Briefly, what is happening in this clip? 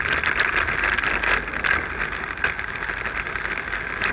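Bicycle riding over block paving: a steady tyre hiss with frequent sharp rattles and knocks as the bike and camera jolt over the paving.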